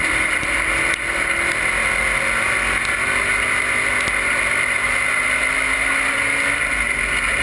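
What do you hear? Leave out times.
Dirt-track race car engine running hard inside the caged cockpit.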